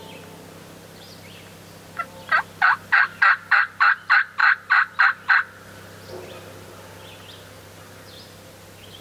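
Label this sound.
turkey call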